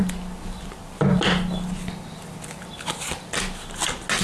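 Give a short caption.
Tarot cards being handled and laid down on a table.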